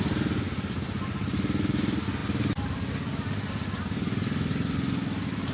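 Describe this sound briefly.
A small engine running steadily and loudly, with a rapid even pulse in its low rumble and a few light clicks over it.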